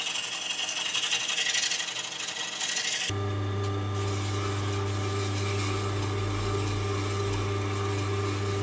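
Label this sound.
sharpening machine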